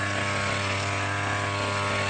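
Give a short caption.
Petrol hedge trimmer's two-stroke engine running at steady high revs while trimming.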